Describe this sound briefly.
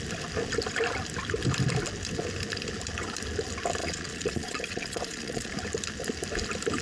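Coral reef underwater ambience.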